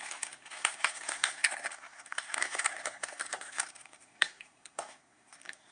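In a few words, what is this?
plastic packaging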